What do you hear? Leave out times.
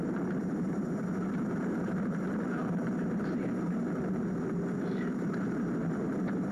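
Steady rumble of a car's engine and tyres heard from inside the cabin, muffled and even.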